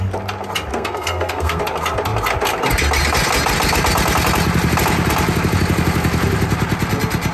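Dong Feng single-cylinder diesel engine being hand-cranked. It speeds up, catches about three seconds in, then runs with quick, even exhaust beats.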